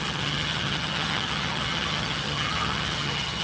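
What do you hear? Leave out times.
Band sawmill running steadily, its drive giving a rapid, even low throb under a steady high tone.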